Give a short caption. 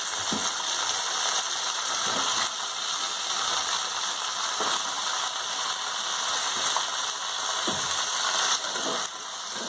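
Cubed potatoes sizzling steadily in hot oil in a metal kadhai.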